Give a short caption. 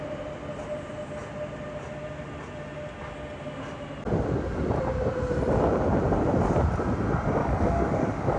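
Madrid Metro Line 10 trains. First a quieter steady whine.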